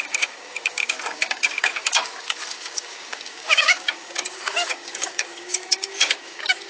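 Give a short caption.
Irregular small metallic clicks and clinks of hand work on a truck's front brake rotor and wheel hub.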